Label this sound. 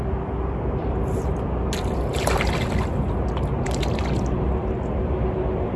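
fish splash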